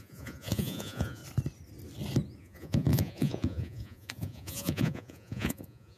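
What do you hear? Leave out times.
Irregular metallic clicks and knocks from hands and tools working the fuel-line unions on a diesel engine's high-pressure fuel pump.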